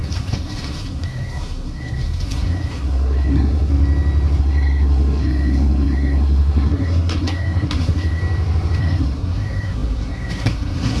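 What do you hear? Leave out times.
Diesel engine of a Plaxton President double-decker bus heard from on board, its low note rising and falling as the bus drives.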